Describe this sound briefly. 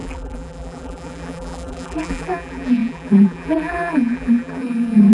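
A woman humming a short tune with her mouth closed.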